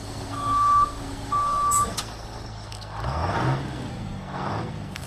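Truck reversing beeper sounding three times, about once a second, over a steady engine rumble. A little after the beeps stop, the engine pitch rises and falls, with bursts of hiss.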